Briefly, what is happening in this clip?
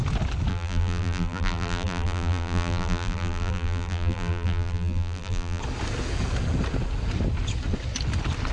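Wind buffeting the microphone of a camera on a mountain bike descending fast, with the tyres crunching over loose rock and gravel and the bike rattling.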